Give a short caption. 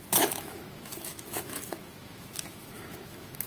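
Hands tearing apart chicken and bread pieces and rustling the paper liner of a takeaway food box.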